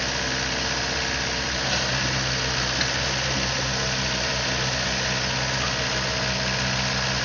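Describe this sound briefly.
Kubota B3350 compact tractor's three-cylinder diesel engine running steadily at idle, with a few short knocks.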